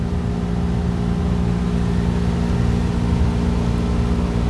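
A steady low mechanical hum with a few held low tones over a low rumble, unchanging throughout.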